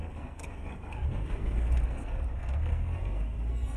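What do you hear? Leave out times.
Low rumble of a car driving, heard from inside the cabin through a dashcam.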